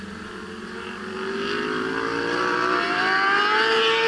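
A vehicle's engine accelerating, its pitch climbing steadily and getting louder as it comes closer.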